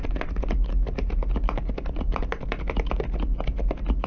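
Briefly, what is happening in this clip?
Continuous fast typing on a NuPhy Gem80 custom mechanical keyboard: a dense run of soft, quick keystroke clicks, quiet overall, the build having been tuned to be quiet.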